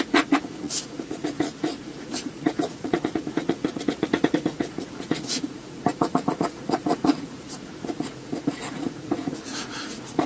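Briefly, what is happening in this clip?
Pencil sketching on paper: quick scratchy strokes that come in bursts, with short pauses between them.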